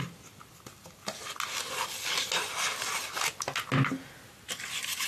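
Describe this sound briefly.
Old book-page paper rustling and crinkling in irregular bursts as the petals are handled and glued together, with a few sharp clicks and taps in between.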